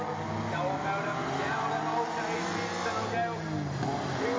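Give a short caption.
Several folkrace cars racing on a dirt track, their engines revving up and falling back over and over, the pitches of different cars overlapping.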